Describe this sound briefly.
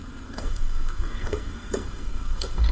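Computer mouse clicking and its scroll wheel ticking as a 3D view is rotated and zoomed.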